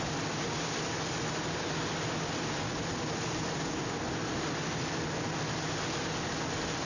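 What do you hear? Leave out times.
A boat's engine running steadily at an even pitch, mixed with wind and rushing water.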